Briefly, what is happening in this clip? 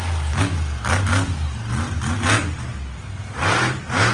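Monster truck engine revving in a series of short throttle blips, its pitch rising and falling several times while the truck rolls along slowly.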